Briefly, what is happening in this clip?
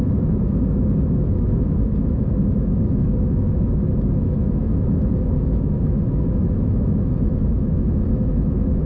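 Airbus A320 engines and cabin noise heard from a window seat while the jet taxis onto the runway.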